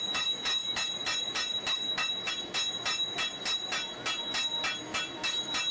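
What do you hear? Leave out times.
Blacksmith's hammer work on red-hot iron at an anvil.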